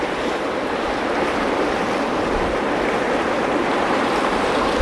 Recorded with a Sound Devices 702 field recorder and a modified Crown - SASS setup incorporating two Sennheiser mkh 20 microphones.